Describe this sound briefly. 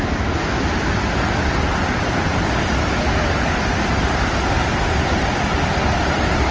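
Rushing water of a river's chutes, its waterfalls and rapids, heard as a steady rush.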